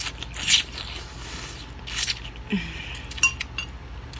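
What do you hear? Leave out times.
Mouth sounds of eating: chewing and lip smacking.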